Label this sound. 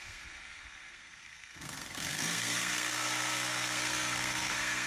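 power tool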